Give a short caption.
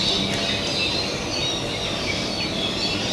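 Many small birds chirping and calling at once in a dense chorus of short, high notes, over a steady low background hum.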